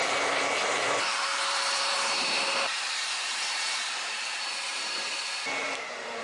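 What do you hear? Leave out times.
Hand-held hair dryer switched on and blowing.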